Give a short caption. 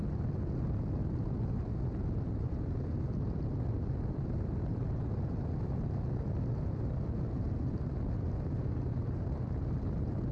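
Light aircraft's piston engine and propeller in steady cruise, a constant low drone mixed with the rush of airflow past a camera mounted outside under the wing.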